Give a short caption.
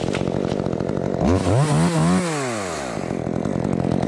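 Two-stroke top-handle chainsaw revved up and down in repeated bursts and held at full throttle while cutting through the Sitka spruce stem.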